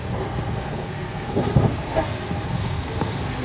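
Steady low background rumble and hiss of an open-air gathering, with faint indistinct sounds from the seated audience.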